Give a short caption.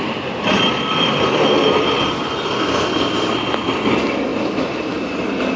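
Fire engine's diesel engine running as it pulls out of the firehouse.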